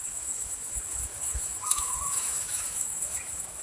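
Steady high-pitched insect chorus, with a short call sounding about two seconds in and a few dull low bumps about a second in.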